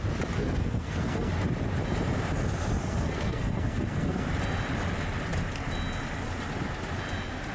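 Strong gusty wind buffeting the microphone, a dense low rumble with rushing noise that eases a little toward the end.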